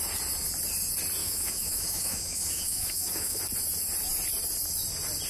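Steady, high-pitched insect chorus with an even, shimmering pulse.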